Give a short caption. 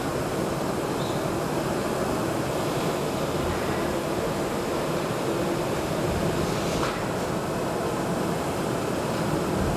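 Steady machinery and air-handling noise of an SMT circuit-board assembly workshop, with a few faint clicks.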